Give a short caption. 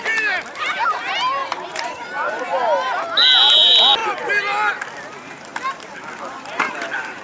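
Sideline spectators shouting and talking over one another.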